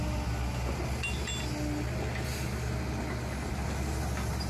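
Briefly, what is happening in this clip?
Cat hydraulic excavator's diesel engine running steadily as the machine digs and swings. A few sharp knocks.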